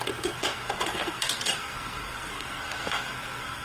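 Computer keyboard being typed on: a quick run of key clicks for about a second and a half, then a single further click about three seconds in.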